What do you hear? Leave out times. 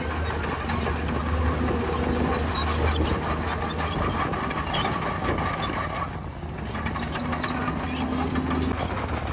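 Komatsu bulldozer's diesel engine running under load, with the steady clanking and clicking of its steel crawler tracks.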